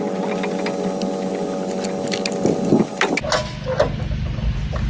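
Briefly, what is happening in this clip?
Truck-mounted pressure-washing hose reels winding in hose.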